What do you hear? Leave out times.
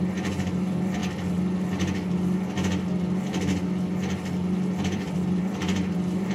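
Warco WM250V lathe switched on with a click.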